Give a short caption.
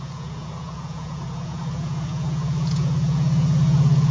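EMD WDP4D diesel locomotive's two-stroke V16 engine running with a steady low drone, growing louder as the locomotive approaches and draws level. A few faint clicks sound over it.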